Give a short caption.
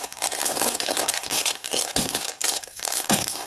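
Thin clear plastic packaging film crinkling and rustling continuously as it is handled and pulled off a stack of small clear plastic storage containers.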